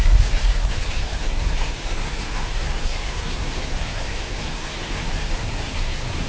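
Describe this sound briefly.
Steady light rain falling, with scattered drops ticking.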